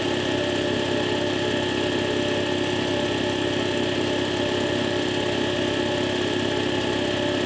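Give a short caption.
Porter Cable Jetstream air compressor's belt-driven cast-iron pump and electric motor running steadily, pumping up the tank on a test run after a new check valve was fitted.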